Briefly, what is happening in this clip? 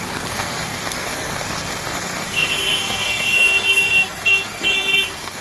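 Heavy rain falling steadily.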